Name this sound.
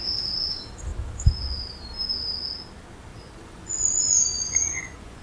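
bird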